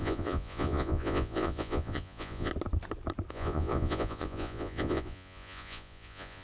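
Footsteps of several people walking uphill, a quick irregular run of steps. A steady high-pitched whine behind them cuts off about five seconds in, and the steps turn fainter after it.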